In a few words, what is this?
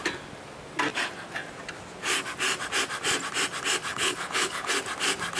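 bee smoker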